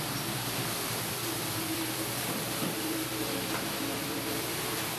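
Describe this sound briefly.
Steady, loud rushing noise with a faint low hum underneath, typical of ventilation or machinery in a large workshop hall.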